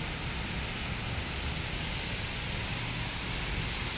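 Steady rain falling, an even hiss with a low rumble beneath it.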